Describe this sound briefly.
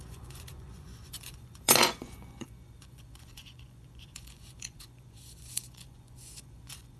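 Small clicks and scrapes of hands working pins, tweezers and paper strips into a styrofoam block, scattered through.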